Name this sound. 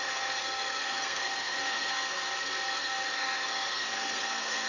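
lathe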